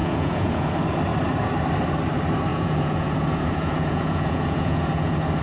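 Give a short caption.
Maxxi Bimo 110 Plus rice combine harvester running steadily while it cuts and threshes standing rice: a constant, even engine drone with a strong low hum.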